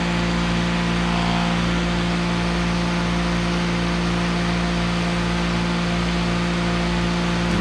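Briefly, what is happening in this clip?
Steady low electrical hum.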